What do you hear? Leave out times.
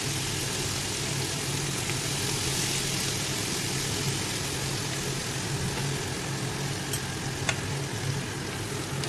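Shrimp sizzling in foaming butter in a nonstick frying pan, over a steady low hum. A few light clicks come from a wooden spatula stirring the shrimp.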